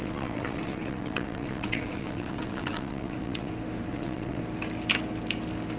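Close-miked mouth sounds of eating: scattered short wet smacks and clicks of chewing and finger-licking while fried fish and rice are eaten by hand, with a few louder smacks about four and a half seconds in. A steady low hum runs underneath.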